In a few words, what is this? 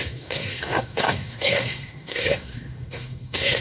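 stirring rice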